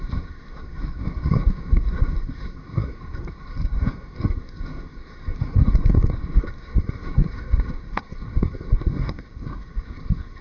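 Mountain bike riding fast down a wet, muddy dirt trail: tyres on the mud, with the bike rattling and knocking irregularly over bumps, loudest in two rough patches, and one sharp click about eight seconds in.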